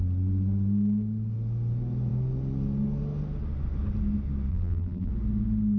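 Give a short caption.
BMW 328i E36's 2.8-litre straight-six running through a stainless exhaust with a 6-into-2 header, heard from inside the cabin while accelerating.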